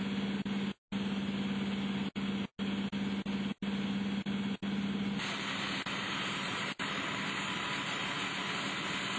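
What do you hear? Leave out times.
A fire engine's motor running steadily, driving the pump that feeds a hose line.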